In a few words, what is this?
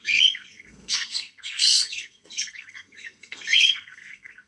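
cockatiel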